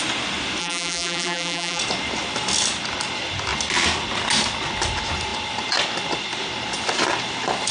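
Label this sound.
box cutter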